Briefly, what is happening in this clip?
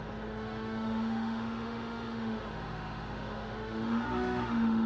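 Stock Polaris RS1's 1000 cc parallel-twin engine running hard under load on an engine dyno during a stock power run, revving up through about 5000 to 7000 rpm.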